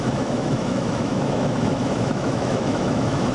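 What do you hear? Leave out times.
Single-engine propeller aircraft's piston engine and propeller running steadily at high power, mixed with rushing air, heard from the cockpit as it rolls along a runway.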